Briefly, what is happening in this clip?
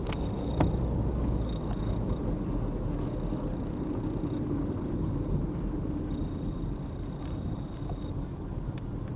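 Steady road and engine rumble heard from inside a moving car's cabin.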